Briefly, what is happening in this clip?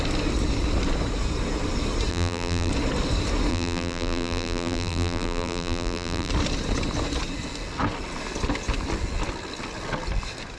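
Mountain bike ridden down a dirt trail: steady tyre noise and the bike rattling over rough ground.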